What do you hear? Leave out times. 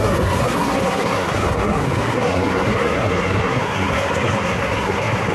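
Diesel engines of heavy earthmoving machinery (dump trucks and a bulldozer) running under load.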